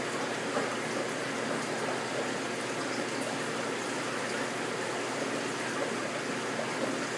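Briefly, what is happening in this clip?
Steady rushing and trickling of water circulating in a reef aquarium.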